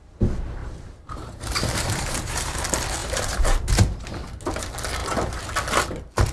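Plastic-foil wrappers of 2023 Topps Stadium Club baseball card packs crinkling as stacks of packs are pulled out of a hobby box and handled, with a thump near the end as they are set down on the table.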